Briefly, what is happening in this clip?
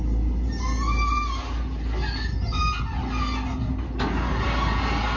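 Volvo EC210DL long-reach excavator working: its diesel engine runs steadily under load while the boom and bucket move, with repeated short, high squeals that bend in pitch.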